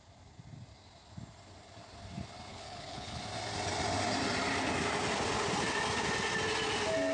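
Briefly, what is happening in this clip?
MEMU electric multiple-unit train passing at speed, its wheel-and-rail noise building as it approaches, staying loud as the coaches go by and fading as it draws away.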